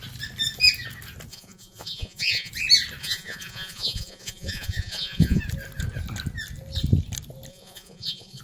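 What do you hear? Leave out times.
Birds chirping and squawking over and over in short falling calls, with a small dog's wet licking and lapping clicks as it eats raw egg.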